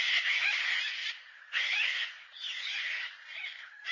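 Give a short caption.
Gang-gang cockatoos calling: a rapid series of harsh, rasping calls, one after another, broken by two short pauses.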